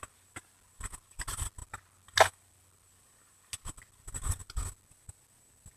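Scattered rustles and scrapes of a phone being handled and rubbing against a knit sweater, in a few short clusters with quiet gaps between.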